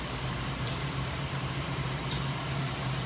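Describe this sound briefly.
Homemade magnet engine rig running on its battery-powered electric motor, with its DC generators turning: a steady mechanical hum.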